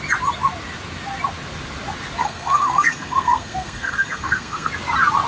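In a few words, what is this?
lorikeet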